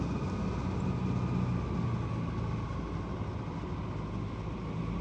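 Steady, even drone of a small tug boat's engine pushing a river cable ferry.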